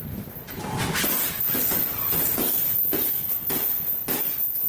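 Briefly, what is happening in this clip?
Boxing gloves striking heavy punching bags.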